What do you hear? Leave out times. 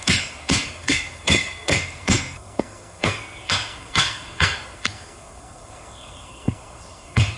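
Wood being chopped by hand. A few separate blows come first.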